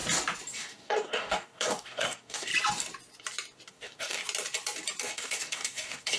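Handling of a plastic-cased hot air rework station: the unit is set down and the hot air gun's round cable plug is fitted and screwed into its front socket, giving irregular clicks and rattles, thicker and faster in the second half.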